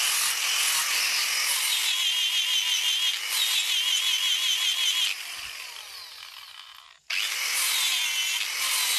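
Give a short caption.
Electric angle grinder with an abrasive disc grinding a forged machete blade. The motor whine wavers as the blade is pressed to the disc.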